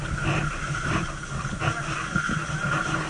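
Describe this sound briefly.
Footsteps and shuffling of a group walking along a ride track, over a steady low hum with a faint high whine.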